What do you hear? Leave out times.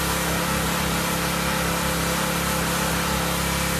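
Pressure washer spraying water onto a car's painted side panels: a steady hiss of spray over a constant low hum.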